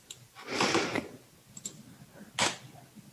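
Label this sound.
clicking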